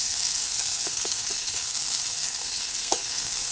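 Fish pieces sizzling steadily as they shallow-fry in hot oil in an aluminium kadai, with a few light taps and scrapes of a metal spatula against the pan as the pieces are turned.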